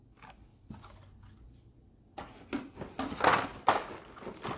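Plastic packaging crinkling and rustling as blister-carded diecast cars are handled in a plastic-lined cardboard box. Faint at first, then a run of crinkles and knocks from about halfway, loudest a little past the middle.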